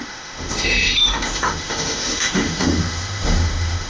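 Otis Gen2 lift car: a brief high-pitched tone about a second in, a sharp click a little later, then a low hum from the drive as the car gets under way.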